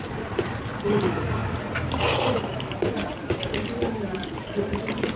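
Fingers mixing rice and curry gravy by hand on a paper plate: soft wet squishing and scraping with small scattered clicks. A short hiss comes about halfway through, followed by a sharper tick.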